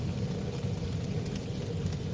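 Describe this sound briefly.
Chopped onion sizzling as it fries in a nonstick pan, over a steady low hum.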